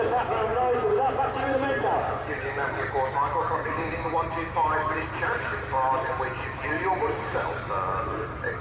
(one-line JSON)
{"title": "Unnamed Road, Derby, UK - British Motorcycle Grand Prix 2004 ... 125 ...", "date": "2002-07-24 13:15:00", "description": "British Motorcycle Grand Prix 2004 ... 125 qualifying ... one point stereo mic to mini-disk ...", "latitude": "52.83", "longitude": "-1.37", "altitude": "74", "timezone": "Europe/London"}